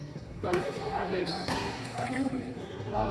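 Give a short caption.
A basketball bouncing on a wooden sports-hall floor in a pickup game, a handful of separate bounces that echo in the large hall, with players' indistinct voices.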